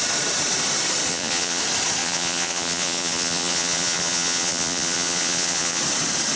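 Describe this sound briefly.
Animal feed extruder line running steadily, its machinery noise mixed with a strong, even hiss of steam venting around the extruder.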